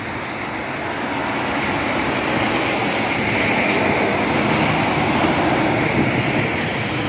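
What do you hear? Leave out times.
Road traffic noise.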